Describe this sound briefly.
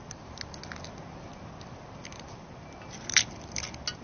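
Scattered sharp clicks and taps.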